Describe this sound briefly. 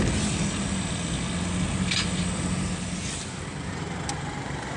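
Car engine and road noise heard from inside the cabin while driving.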